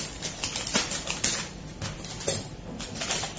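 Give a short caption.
Plastic courier mailer being cut open with scissors: irregular crinkling and rustling of the plastic.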